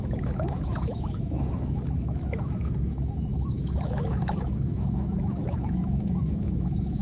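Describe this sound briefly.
Outdoor jungle-edge ambience: animal calls over a steady low rumble and a thin, steady high-pitched tone.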